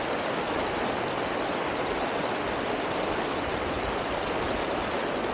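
The Niese, a small river running high and muddy, rushing steadily over stones and a shallow riffle.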